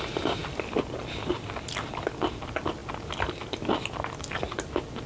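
Close-up chewing of a strawberry pastry with a hard, crunchy base: a quiet run of small, irregular crunches, several a second.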